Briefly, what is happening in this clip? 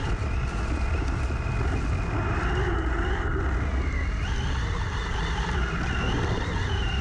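Brushless electric motor and drivetrain of a Vaterra Twin Hammers RC buggy whining, the pitch rising and falling over and over with the throttle. Heavy wind buffeting on the onboard camera's microphone rumbles underneath.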